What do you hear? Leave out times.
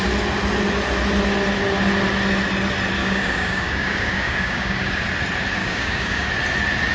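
Street traffic with a steady low engine rumble.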